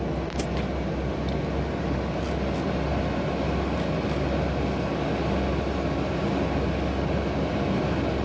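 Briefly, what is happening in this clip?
Steady hum inside a Pilatus PC-24 cockpit from its just-started left (number 1) Williams FJ44 turbofan running at idle, with a few faint steady tones. A few faint clicks of cockpit switches and keys come over it.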